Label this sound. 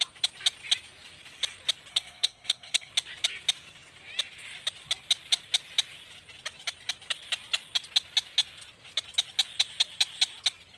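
cormorant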